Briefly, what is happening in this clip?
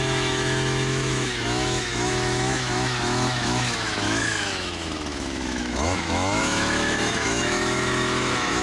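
Petrol brush cutter (string trimmer) engine running at high speed.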